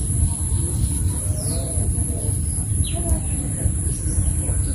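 Outdoor ambience: a few short, falling bird chirps over a steady low rumble and a constant high-pitched whine.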